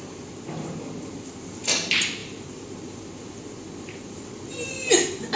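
A dancer's hands, feet and body against a metal dance pole: a few knocks and rubs over steady room hum, the loudest coming about five seconds in as she swings out.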